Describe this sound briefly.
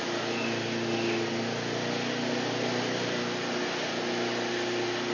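Briggs & Stratton engine of a walk-behind rotary lawn mower running at a steady speed while mowing.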